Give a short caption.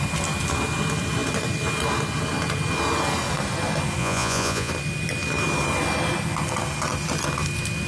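Henry cordless vacuum cleaner running steadily through its crevice tool, a constant rush of air with a thin high motor whine over it. Scattered clicks and rattles as foil confetti is sucked up the tube.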